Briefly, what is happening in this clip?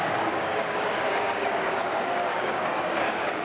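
Loud, steady din of a large stadium crowd, many voices blending together.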